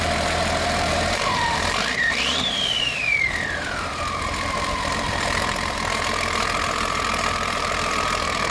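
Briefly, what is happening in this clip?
Continental LDT-465-1D turbocharged multifuel engine of an M35A2 2.5-ton military truck idling steadily.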